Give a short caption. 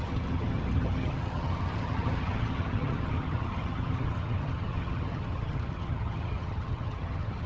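Steady low outdoor rumble over a soft background hiss, with no distinct events.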